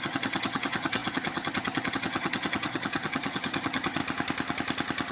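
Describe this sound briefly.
Small engine running steadily with a rapid, even thumping beat that never changes through the stretch.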